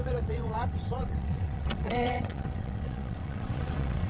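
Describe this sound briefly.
Motorhome built on an Agrale truck chassis, heard from inside the cab while driving: a steady low engine and road rumble.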